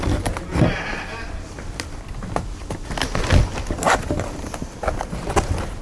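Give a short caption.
Plastic baling straps being handled and threaded through a woven strap basket: irregular clicks and ticks as the stiff straps flex and knock.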